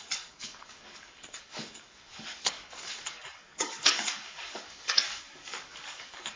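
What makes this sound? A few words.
puppy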